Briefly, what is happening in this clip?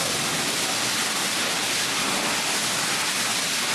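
Fire hose nozzle jetting water onto walls and burnt debris, a steady hiss and spatter of spray.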